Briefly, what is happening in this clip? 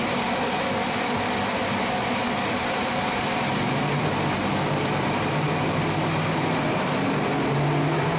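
Twin-turbo 481X V8 (525 cubic inches) running on an engine dyno, holding steady.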